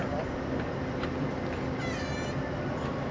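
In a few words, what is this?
voice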